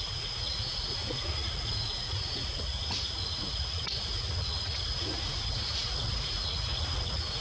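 Steady high-pitched drone of insects in the forest, over a low rumble, with a single sharp click about three and a half seconds in.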